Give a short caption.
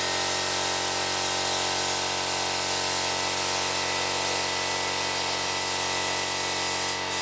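Compressor-fed paint spray gun hissing steadily as it sprays white paint, over the steady hum of the air compressor running.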